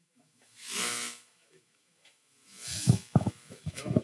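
A breathy rush of noise into a handheld microphone about a second in. Near the end comes another rush and a run of soft knocks from the microphone being handled.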